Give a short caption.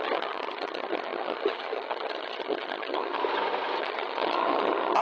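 Rally car driven hard on a gravel stage, heard from inside the cabin.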